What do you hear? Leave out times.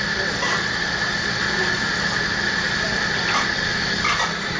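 Tap water running steadily from a spray faucet into a sink while raw chickens are rinsed, with small clicks and knocks of handling.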